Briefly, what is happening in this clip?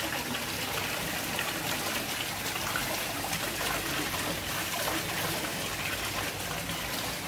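Small garden waterfall splashing steadily down a stepped rock cascade into a fish pond.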